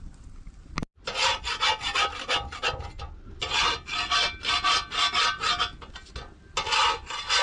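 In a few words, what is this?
spatula scraping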